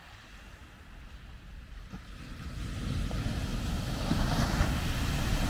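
Ocean surf: a wave swells and crashes onto the sand beach, the rushing noise building from about two seconds in and loudest near the end as the wave breaks into foam.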